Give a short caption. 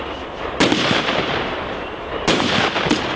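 'Willow Tree' aerial fireworks firing shot after shot.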